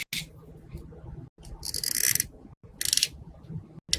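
Hands handling small craft pieces on a tabletop make a few short scraping and clicking noises. The longest scrape comes about two seconds in, and a quick run of clicks follows about a second later.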